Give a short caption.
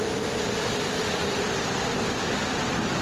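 A Vienna U6 type T light-rail train pulls into the station and brakes along the platform, its running noise steady, with a whine that falls in pitch as it slows.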